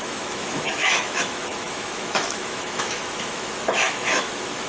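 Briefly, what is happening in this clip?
Chef's knife slicing through raw chicken breast and knocking on a plastic cutting board: irregular single taps with short scraping slices between them.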